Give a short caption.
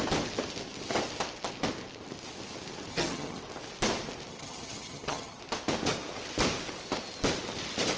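Fireworks going off in a dense barrage: a continuous run of bangs and crackling.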